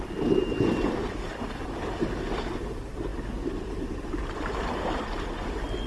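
Sea washing against the promenade sea wall, with wind on the microphone: a steady rushing that swells briefly about half a second in.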